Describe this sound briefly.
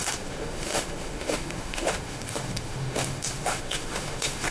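Close-miked chewing and crunchy biting as a person eats food by hand, with a steady run of sharp crunching clicks.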